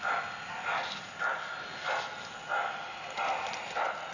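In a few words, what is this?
model train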